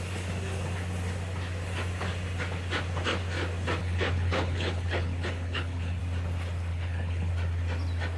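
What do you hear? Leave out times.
Steam locomotive working, with hissing steam and quick, regular exhaust beats over a steady low hum.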